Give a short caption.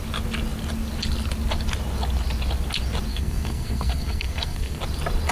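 Close-up chewing of tempe penyet eaten by hand, with many small mouth clicks.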